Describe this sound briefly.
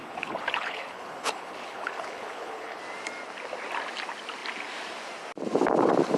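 Kayak on open marsh water: a steady soft wash with scattered small knocks and splashes.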